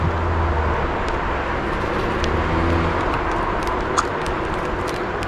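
Low, steady rumble of distant road traffic, swelling and easing a couple of times. In the second half come scattered faint clicks, with one sharper click about four seconds in.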